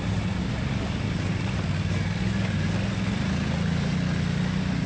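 ATV (quad bike) engine running steadily as it drives through shallow water, with the engine note rising a little about four seconds in.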